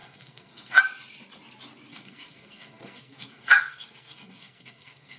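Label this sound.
dog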